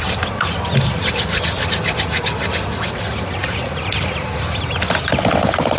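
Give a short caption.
Hands rubbing and brushing against each other in a spell of light scratchy sounds.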